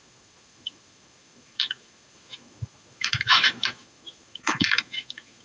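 A handful of faint, short clicks and light rustles at irregular intervals, close to the microphone.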